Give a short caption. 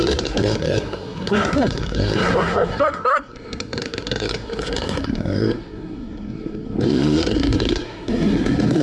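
Yamaha YZ250X two-stroke dirt bike engine running and being blipped hard as the bike hops a large log.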